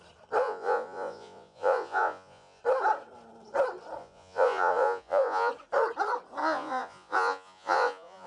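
Kangal shepherd dogs barking over and over, short loud barks coming about two a second and thinning out near the end.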